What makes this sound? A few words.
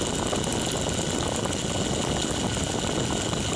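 power drill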